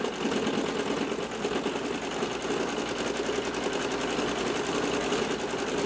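Home sewing machine running fast and steadily, its needle stitching free-motion embroidery fill through a baseball cap; the stitching stops suddenly at the very end.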